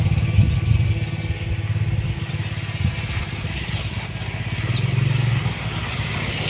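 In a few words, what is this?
model airplane engine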